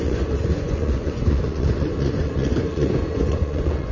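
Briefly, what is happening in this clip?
Indian Railways passenger coaches rolling past, their wheels making a steady rumble with some clatter on the rails.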